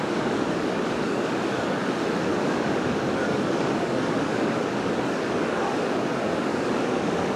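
Steady, unbroken rushing wash of ocean surf.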